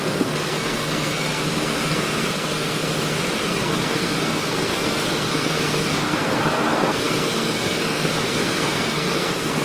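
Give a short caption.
Steady machine hum and hiss, with no distinct events.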